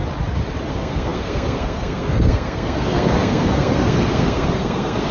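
Rough sea churning and rushing along a moving ship's hull, with wind on the microphone. The rush swells a little about halfway through, and there is a brief low thump about two seconds in.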